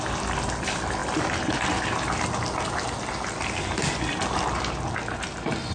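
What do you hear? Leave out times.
Covered pot of chicken sotanghon noodle soup simmering on low heat: a steady low background with scattered sharp pops and clicks from the bubbling liquid.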